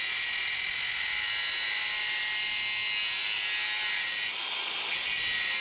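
Makita angle grinder running with a steady high-pitched whine as its thin disc grinds along the side of a scored groove in a stainless-steel baseboard, easing briefly about four and a half seconds in.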